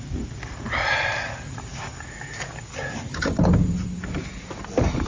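Footsteps in grass beside a van, with a brief rustle about half a second in, then a loud thump just under three and a half seconds in and a smaller thump about a second and a half later.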